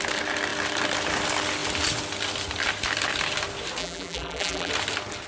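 Shark DuoClean vacuum cleaner running over carpet: a steady motor hum and suction hiss. Scattered clicks and rattles of debris are sucked up, mostly around the middle.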